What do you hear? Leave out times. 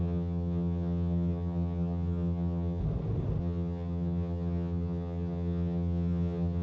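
Steady low road and engine rumble heard from inside a car cruising on an expressway, with a few brief thumps scattered through.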